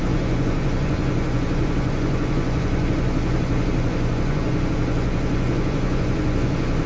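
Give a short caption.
A steady, low mechanical hum from a running machine, unchanging throughout.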